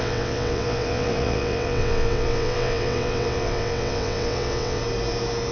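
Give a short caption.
Sharp SV-2412 CNC vertical machining center powered up and running.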